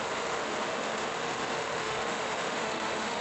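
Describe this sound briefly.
Motorcycle engine running steadily at cruising speed, heard under loud wind and road noise on the bike-mounted camera.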